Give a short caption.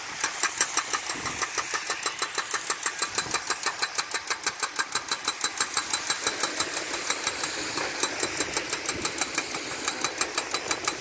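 Hydraulic breaker hammer on a wheeled excavator pounding and breaking up asphalt road surface.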